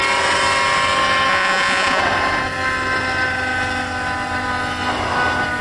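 JR Vigor 60 RC helicopter's glow engine and rotors running, a steady whine that fades as the helicopter flies off into the distance.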